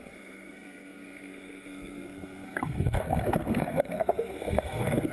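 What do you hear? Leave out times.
Scuba diver breathing through a regulator underwater.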